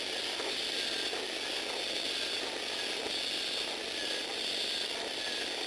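Lego Technic walking robot's motor and plastic gear train running, a steady whirring, ratcheting clatter as the gears drive the four legs.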